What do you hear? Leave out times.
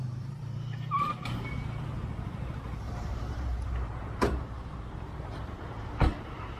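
Motorcycle engine running steadily at low revs.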